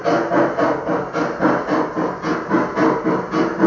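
Gauge 1 model BR 50 steam locomotive running, its chuffing going in an even beat of about four a second over a steady hum.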